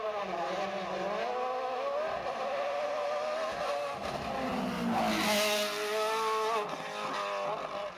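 Sports prototype race car at full throttle, its engine pitch rising and dropping with gear changes as it approaches. It passes close, loudest about five seconds in, and revs up again as it pulls away.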